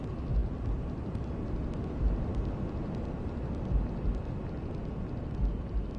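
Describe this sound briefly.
Wind buffeting an outdoor microphone: irregular low rumbles over a steady rush of noise, with faint scattered ticks.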